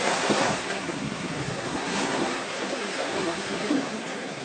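Wind blowing over the microphone while the strings of an aeolian wind harp, set sounding by the wind, hum faint steady tones.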